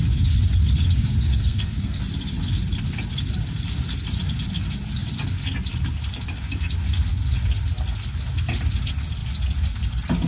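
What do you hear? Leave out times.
Meat sizzling faintly in a pan on a wood stove's top, with a few light clicks of a utensil against the pan.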